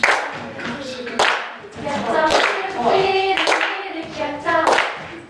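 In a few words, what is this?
hand clapping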